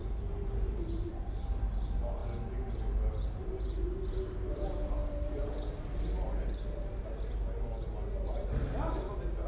cologne, south, annostr, johanneshaus
soundmap: cologne/ nrw
obdachlose und bauarbeiten vor dem johanneshaus, köln annostrasse, morgens
project: social ambiences/ listen to the people - in & outdoor nearfield recordings